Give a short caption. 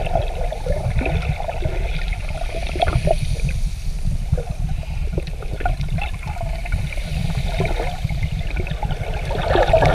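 Shallow sea water heard from underwater.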